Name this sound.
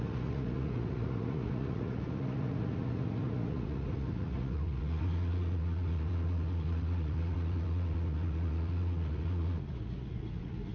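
car engine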